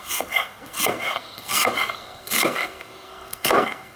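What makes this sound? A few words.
knife chopping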